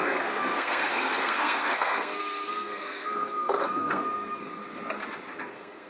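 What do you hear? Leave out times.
Scrap metal clanging and crashing as it is thrown off a truck and worked by an excavator's grapple, over the running of the excavator's diesel engine.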